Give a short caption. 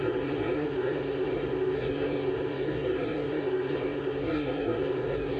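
Steady electric hum of an aquarium pump running, with faint scattered ticks.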